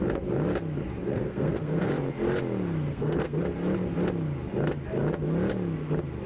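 Car engine revved in repeated quick blips, its pitch rising and falling about once a second, with a few sharp pops in between.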